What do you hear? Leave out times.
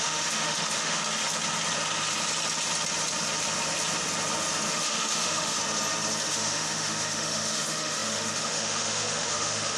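Kubota compact tractor's diesel engine running steadily under load, driving a rear-mounted rotary mower through tall weeds and brush.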